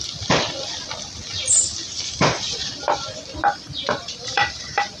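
Scattered light clinks and taps of a bowl and utensils against a metal cooking pot as beaten eggs are poured over rice. The taps come sparsely at first, then about every half second.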